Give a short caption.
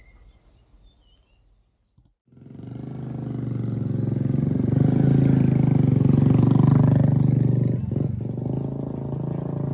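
Motorcycle engine running close by with a steady low hum.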